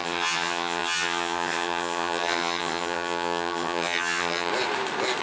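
Small two-stroke engines of gas-powered RC cars running, the pitch rising and falling as the throttles are blipped.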